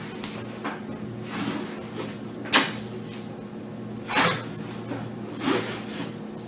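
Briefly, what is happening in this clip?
Athletic tape being pulled off the roll and torn into strips around a taped ankle.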